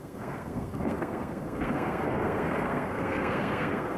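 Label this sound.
wind noise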